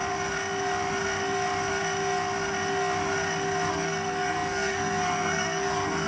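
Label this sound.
CNC spindle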